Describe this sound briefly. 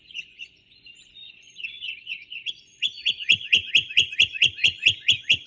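Wild birdsong.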